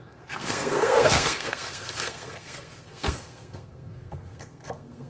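Rustling and handling noise close to the microphone as a person reaches past it, followed by a single sharp knock a little after three seconds in and a few faint clicks.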